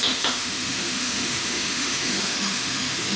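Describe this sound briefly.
Sink tap running in a steady stream.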